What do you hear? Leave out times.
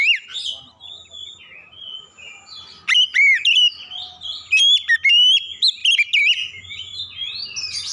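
Male Oriental magpie-robin singing.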